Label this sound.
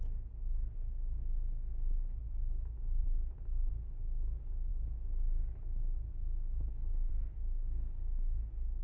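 boat engine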